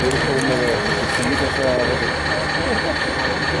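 People talking over the steady high whine of a radio-controlled O&K model excavator working its arm.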